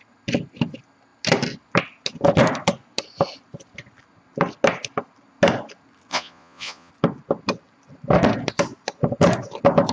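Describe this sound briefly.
A metal scraper prying and scraping 3D-printed plastic support off a print and its perforated print bed.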